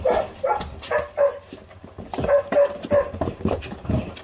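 Four-week-old puppies giving a string of short, high yips and barks, in two bunches, mixed with sharp clicks and knocks.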